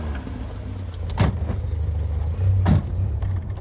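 Car running with a steady low drone heard from inside the cabin, with two sharp knocks about a second and a half apart.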